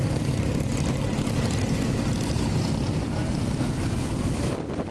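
Many motorcycle engines running together in a steady, dense rumble as bikes ride off one by one. The low rumble thins briefly about four seconds in.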